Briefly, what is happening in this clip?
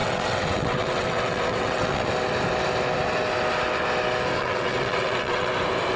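Turbine-powered scale model EC-145 helicopter with a Jakadowski Pro X turbine flying in, hovering and setting down: a steady turbine whine over the beat of the rotor blades.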